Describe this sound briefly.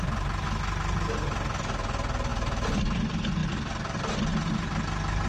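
Deutz-Fahr DX 3.65 tractor's air-cooled Deutz diesel engine running, heard from inside the cab.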